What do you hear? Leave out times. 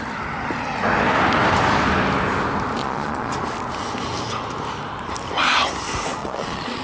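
A person chewing a crunchy peanut-butter candy bar while walking, with small crunching clicks throughout.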